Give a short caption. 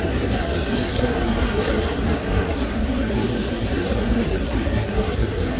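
Union Pacific mixed freight train's autorack cars rolling steadily past at a grade crossing: a continuous rumble of wheels on rail that holds at the same level throughout.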